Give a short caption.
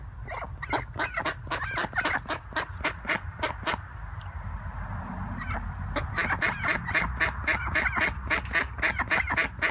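Domestic duck quacking in three runs of short, repeated quacks.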